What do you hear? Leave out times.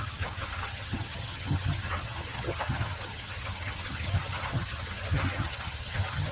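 Sambal tumis chili paste sizzling and bubbling in a wok, with a metal spatula scraping and knocking against the wok a few times.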